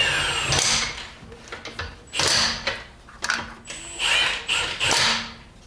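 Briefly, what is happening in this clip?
Cordless power tool spinning the wheel's lug bolts in, in several short bursts with a whine that rises and falls.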